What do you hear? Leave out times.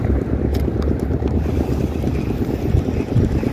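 Steady wind noise on the microphone over gently lapping shallow seawater, with a few faint ticks.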